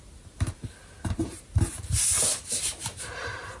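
Paper being handled on a tabletop: a few soft taps and knocks, then a brief rustle of paper sliding about two seconds in, as planner pages are shifted and pressed flat by hand.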